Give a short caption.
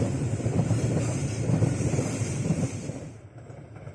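Freight train of tank wagons rolling past close by: a loud, continuous rumble and clatter of wheels on the rails.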